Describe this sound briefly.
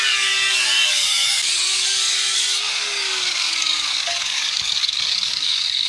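An angle grinder cutting a patch panel out of sheet steel: its motor whine sags lower as the wheel bites into the metal.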